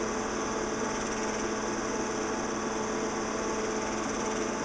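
Steady mechanical whirr of a home-movie film projector running, with a constant low hum and no change in speed.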